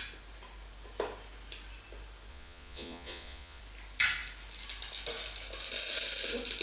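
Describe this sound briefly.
A metal lid clinks sharply against a frying pan and is lifted.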